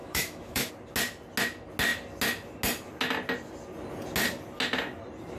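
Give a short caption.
Hand hammer striking a chisel through a rail spike on an anvil.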